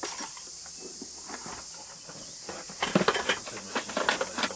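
Steady, high-pitched insect chorus. From about three seconds in, a quick run of sharp clicks and knocks breaks over it.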